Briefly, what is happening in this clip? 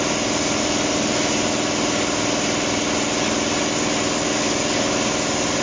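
A motor running steadily in the shop, a constant drone with hiss.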